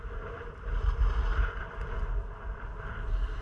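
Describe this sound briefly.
Skis sliding and scraping on packed snow with a hiss that swells and eases in turns, under a low wind rumble buffeting the action camera's microphone at speed.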